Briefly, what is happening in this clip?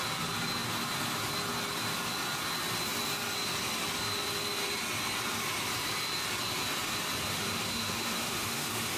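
Running machinery of a PVC pipe extrusion line.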